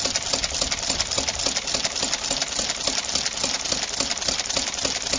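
Olivetti Multisumma 20 electromechanical adding machine cycling through a multiplication, its motor-driven racks and mechanism clattering in a fast, even run of clicks, several a second.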